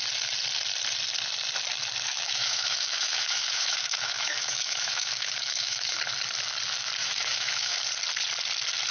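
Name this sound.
frying pan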